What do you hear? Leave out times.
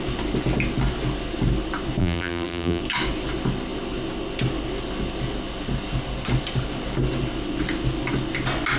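Wooden spoon stirring a runny chocolate mixture in a stainless steel saucepan.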